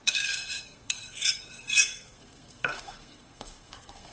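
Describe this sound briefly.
A wire whisk and utensils working in a stainless steel mixing bowl: scattered clinks and knocks.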